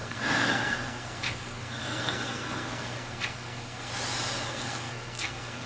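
A man's faint breathing through the nose: three soft breaths about two seconds apart, with a few small mouth clicks, over a steady low hum.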